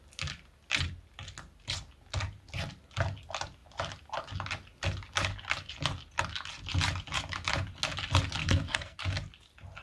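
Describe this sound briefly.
Silicone spatula stirring wet slime in a bowl.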